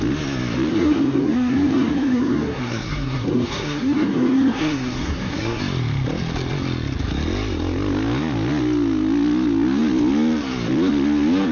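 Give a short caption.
GasGas 450 motocross bike's built race engine, a single-cylinder four-stroke, being ridden hard: the engine note climbs and drops over and over as the rider accelerates, shifts and rolls off.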